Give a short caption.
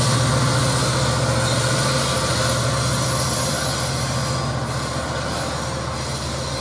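Amtrak Piedmont passenger train departing: the diesel locomotive's engine rumbles under load as the cars roll past, with a thin high whine that slowly rises in pitch.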